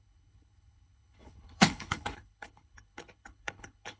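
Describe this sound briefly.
Cat batting and pawing at a plastic Whiskas treat tub, trying to open it.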